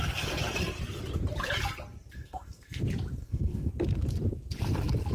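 Milky fertilizer drench solution sloshing and splashing in a plastic drum as a hand works a cloth bag through it, then, after a short lull, liquid glugging as it is poured from a plastic can into a knapsack sprayer tank.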